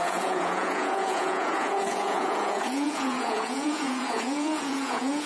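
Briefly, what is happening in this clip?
Hand-held immersion blender running in a plastic jug, blending a thick banana and oat smoothie mixture.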